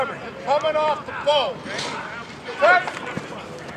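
Men's voices shouting several short, sharp calls across a football practice field, loudest near the end.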